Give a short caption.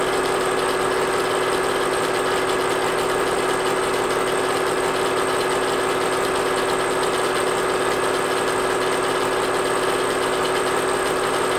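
Film projector running while it shows a silent home movie: a steady, unchanging mechanical whirr from its motor and film mechanism, with a few fixed tones in it.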